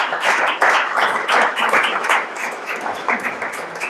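Audience applauding, the claps thinning out and getting quieter toward the end.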